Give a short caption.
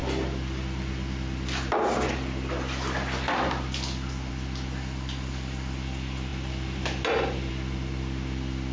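Stainless-steel pressing plates and plastic cheese moulds knocking and clattering as they are stacked in a vertical cheese press.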